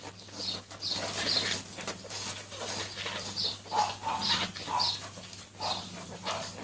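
A litter of shih tzu puppies squeaking while they nurse: many short, high squeaks following one another, over a low steady hum.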